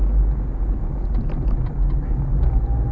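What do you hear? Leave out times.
Steady low engine and road rumble heard from inside a moving car.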